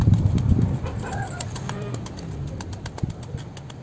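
Short, sharp clicks of a small hand tool working garden soil, with a bird calling about a second in. A louder low rumble fills the first second.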